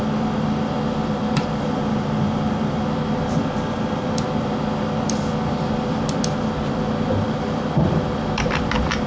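Scattered computer keyboard clicks over a steady low hum, with a dull thump a little before the end followed by a quick run of four key clicks.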